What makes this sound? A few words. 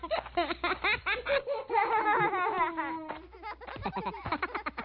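birds, children laughing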